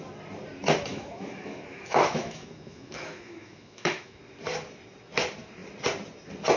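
Kitchen knife chopping raw sweet potato on a plastic cutting board: about a dozen sharp knocks of the blade on the board, a little over a second apart at first and then quicker and steadier.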